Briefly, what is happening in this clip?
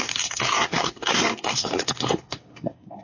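Foil wrapper of a jumbo trading-card pack being torn open and crinkled by hand, in three long stretches of crackling.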